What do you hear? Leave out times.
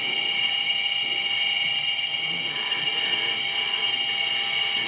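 Electric key-cutting machine running with a steady high whine.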